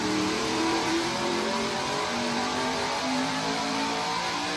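Retired NASCAR stock car's V8 engine running hard on a chassis dynamometer, at a detuned 650 horsepower. Its note rises in pitch, falls back about two seconds in, then climbs again.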